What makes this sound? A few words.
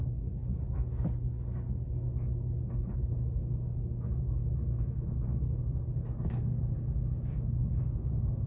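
hum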